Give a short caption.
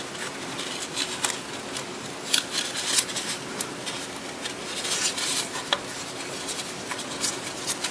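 Paper being folded and creased by hand: irregular crisp crackles, rustles and scrapes as fingers press and run along the folds of a printed copy-paper dollar bill.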